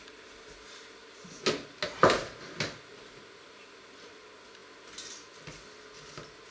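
A quick run of four sharp knocks and clatters of objects being handled on a wooden kitchen counter about one and a half seconds in, followed by a few faint taps near the end as toast is lifted out of a toaster.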